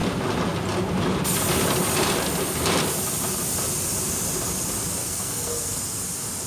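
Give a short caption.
Inside a city bus: the engine running with road noise and rattling while the bus rolls.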